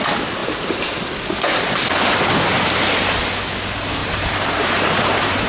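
A few sharp knocks, the loudest two close together about one and a half seconds in, then a steady rushing hiss that swells and fades.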